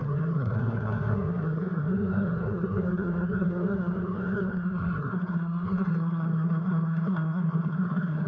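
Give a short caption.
DJI Phantom quadcopter's four electric motors and propellers buzzing steadily in flight, heard from the GoPro camera mounted on the drone itself. Several tones drift slightly up and down as the motors change speed.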